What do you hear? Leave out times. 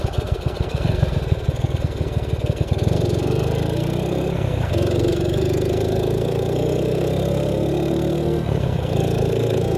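Freshly overhauled Yamaha SRX motorcycle engine running with a rapid pulse.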